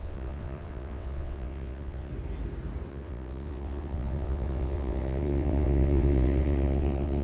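Street traffic: a low rumble of car engines and tyres on the road, with one vehicle's engine hum growing louder about halfway through.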